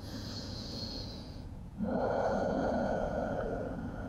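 A man's slow, faint, audible breathing: a soft breath, then after a brief pause a longer, louder one.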